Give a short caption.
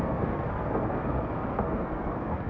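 Rockslide rumbling as a mass of rock and dust pours down a mountainside.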